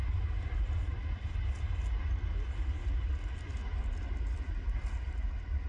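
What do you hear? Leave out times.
Airbus A350-1000's twin Rolls-Royce Trent XWB turbofans at takeoff thrust during the takeoff roll.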